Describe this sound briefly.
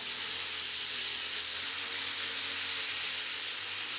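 Light Super Stock pulling tractor's turbocharged diesel engine.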